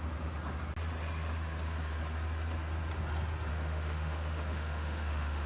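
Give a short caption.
Heavy diesel engine of earth-moving machinery running under load, a deep steady rumble whose pitch rises and falls slowly several times.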